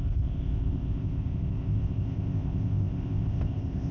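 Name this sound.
car interior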